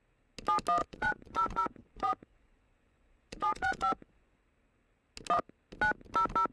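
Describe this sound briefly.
Touch-tone phone keypad dialing a number: short two-tone beeps in three quick groups of about six, three and four.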